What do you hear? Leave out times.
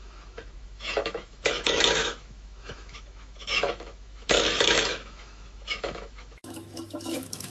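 Water splashing in irregular bursts, as in a sink. After a cut, quieter, steadier running water with a low hum.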